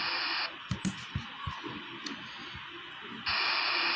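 A few sharp clicks on a laptop, the loudest pair about a second in and fainter ones after, as the slideshow is advanced. A faint steady hiss stops under a second in and comes back near the end.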